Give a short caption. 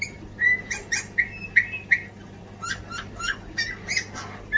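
Male Eurasian bullfinch singing: a string of short, soft whistled notes mixed with creaky, clicking sounds.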